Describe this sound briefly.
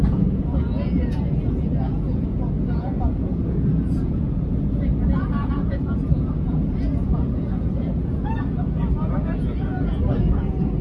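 Steady low drone of a jet airliner's cabin in descent, engines and airflow.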